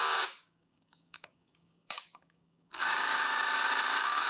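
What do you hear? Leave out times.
Makita HR242D 18 V brushless cordless rotary hammer run with no load in trigger pulls, without hammering.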